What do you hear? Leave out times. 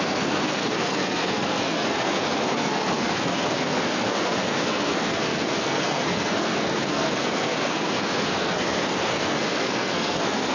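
Steady, even rushing noise with no distinct events, level and unbroken throughout.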